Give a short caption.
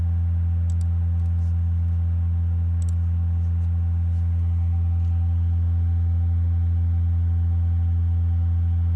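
RUMUL Testronic resonant fatigue testing machine running a crack-growth test on an aluminium specimen at its resonant frequency of about 85 Hz: a steady low hum with evenly spaced overtones above it.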